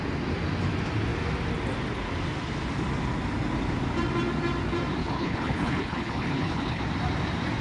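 Heavy road traffic with a double-decker coach's engine running close by as it moves past. About three and a half seconds in, a vehicle horn sounds briefly for about a second.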